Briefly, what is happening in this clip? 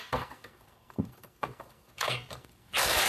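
Irregular metal clanks and knocks of hand tools and engine parts as a Kohler Courage engine is unbolted and lifted out of a garden tractor chassis.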